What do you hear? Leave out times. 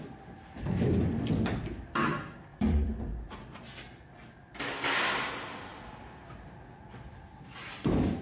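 Flatbed screen-printing press printing on sheet metal.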